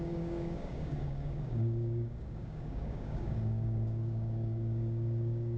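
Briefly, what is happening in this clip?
Peugeot 305 GT's four-cylinder engine heard from inside the cabin under hard acceleration. Its pitch climbs steadily and drops back at each gear change several times.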